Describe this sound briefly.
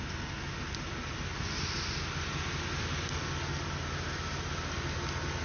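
1982 Chevrolet S10 pickup's engine idling steadily while warming up, a low, even exhaust note with no revving.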